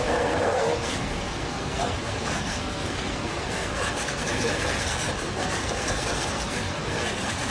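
Black felt-tip marker rubbing and scratching on paper in faint, short repeated strokes as an eye is coloured in, with one louder stroke under a second in.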